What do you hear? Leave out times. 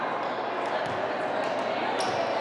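Overlapping voices of players and onlookers echoing in a large gymnasium, with a few sharp knocks on the hardwood court through it.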